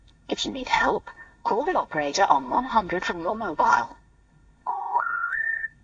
Sound effects > Objects / House appliances
"The Number You Have Called Is Not Recongised" & Dial Tone - United Kingdom
This is a recording of the pre-recorded message that plays when you attempt to call a non-existent or deactivated number in the United Kingdom. This is the official message and not a fictional interpretation.
telephone, smartphone, error, cell